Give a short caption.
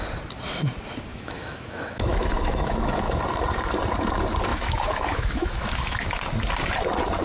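Water pouring steadily out of the open end of a pipe and splashing over a drinker's face and onto the ground.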